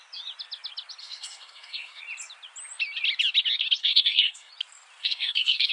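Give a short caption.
A songbird singing in short phrases of rapid repeated notes and trills, with brief pauses between the phrases.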